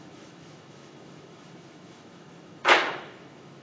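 Whiteboard eraser against the board: one short, sharp, loud swish-knock about three seconds in, over a steady quiet room hum.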